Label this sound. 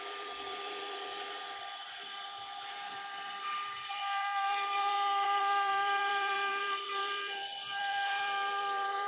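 CNC router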